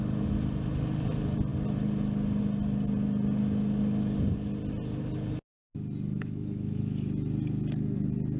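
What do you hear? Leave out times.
Husqvarna ride-on lawn mower's engine running steadily at mowing speed with the deck blades cutting grass.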